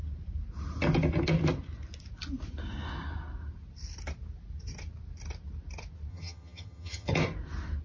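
Fabric scissors snipping through cotton fabric in a series of short cuts. There are louder bursts of cutting and handling about a second in and near the end, the later one the loudest.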